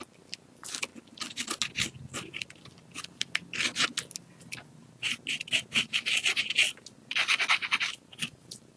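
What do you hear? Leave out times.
White paint marker tip dabbing and scratching on a textured, paste-covered paper cutout.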